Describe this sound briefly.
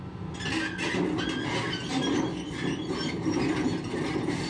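Doosan crawler excavator's diesel engine running while its steel tracks clank and knock on the trailer ramps as it is driven off a lowbed trailer.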